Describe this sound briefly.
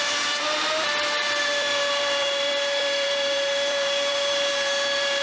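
Laguna PX12 portable planer running and cutting, its motor and carbide-insert cutterhead giving a steady high whine.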